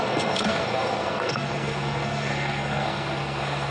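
Steady drone and hiss of sewer jetting equipment running, with a couple of light clicks near the start. About one and a half seconds in, at an edit, a steady low hum sets in.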